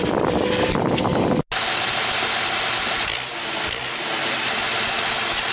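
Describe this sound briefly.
New Holland tractor engine running as it pulls a precision seed drill toward and past close by.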